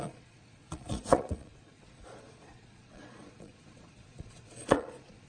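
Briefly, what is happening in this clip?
Chef's knife dicing an onion on a wooden cutting board.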